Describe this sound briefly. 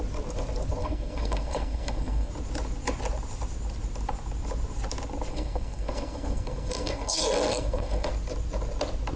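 Nylon cable ties being threaded and handled among wires: faint scratching and small plastic clicks.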